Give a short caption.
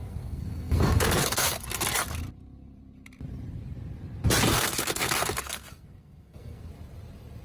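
Car tyre rolling over and crushing plastic toys and cups.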